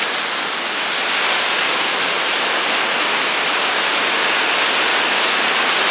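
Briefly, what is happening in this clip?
Sea surf washing onto a sandy beach: a steady rushing hiss that slowly swells and eases.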